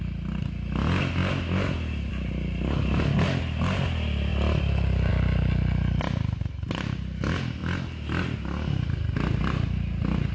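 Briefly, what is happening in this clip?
Yamaha Raptor 700 ATV's single-cylinder engine, fitted with a twin-outlet exhaust, running loud under hard riding on dirt, its revs rising and falling again and again.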